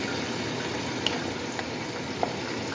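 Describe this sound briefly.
Chopped onions frying in hot oil in a pot.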